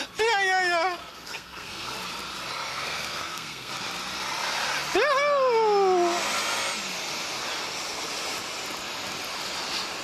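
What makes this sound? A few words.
motorcycle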